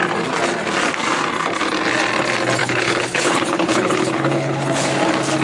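Dense metallic rattling and clicking from the armour and gear of a group of costumed Roman soldiers moving on foot, with footsteps mixed in. A low steady hum comes in about halfway through.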